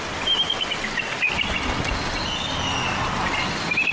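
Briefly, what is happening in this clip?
Bald eagle calling: several short series of high, thin chirping notes, each series falling slightly in pitch.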